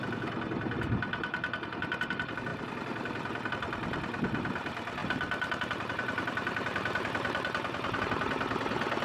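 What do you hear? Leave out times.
Single-cylinder diesel engine of a Kubota ZT155 two-wheel walking tractor running under load with a fast, even beat as it pulls a trailer of rice sacks.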